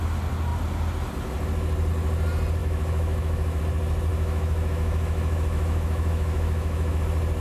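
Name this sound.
vehicle engine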